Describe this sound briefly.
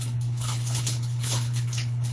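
Pokémon trading cards being handled, with soft scattered rustles and light clicks, over a steady low hum.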